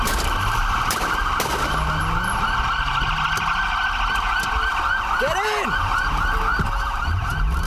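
Police car siren on a fast yelp, warbling up and down about five times a second, heard from inside the cruiser, with the engine revving up underneath. A single lower tone swoops up and back down about five and a half seconds in.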